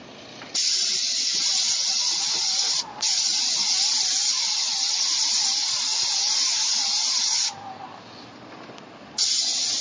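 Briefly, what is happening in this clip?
Paint spray gun hissing as it sprays roof paint, cutting off abruptly and restarting several times as the trigger is released and pulled again.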